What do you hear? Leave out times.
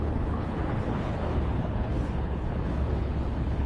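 A car being driven, with a steady low rumble of engine and tyre noise.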